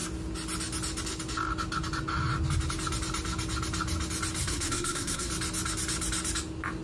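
Thick black Expo marker scribbling quickly back and forth on paper laid over cardboard, a steady dry rubbing and scratching as it fills in a large black area. The marker seems to be running dry.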